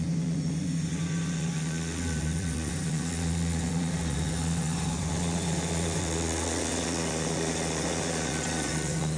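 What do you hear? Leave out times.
Kubota BX1870 compact tractor's three-cylinder diesel engine running steadily as it plows snow, with small swells and dips in speed.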